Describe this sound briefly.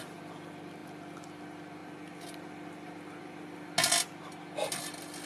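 Microwave oven running with a steady hum, broken by sudden crackling bursts of sparking inside it.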